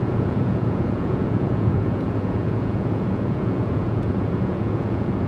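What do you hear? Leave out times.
Steady road noise of a car driving along a motorway: tyre and wind noise with a low hum, holding level without any change.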